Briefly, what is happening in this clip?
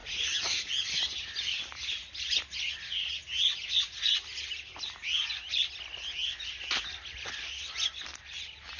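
Myna birds chirping and calling.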